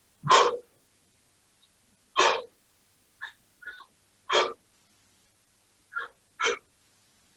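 A man's hard breathing out during overhead presses: short puffs about every two seconds, with a few fainter breaths between.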